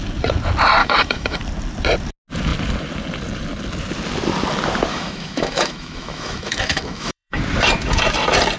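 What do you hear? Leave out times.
Chopsticks scraping and clinking against an aluminium mess tin (mestin) as cooked rice and its browned crust are scooped from the bottom, in several short spells over a low steady rumble.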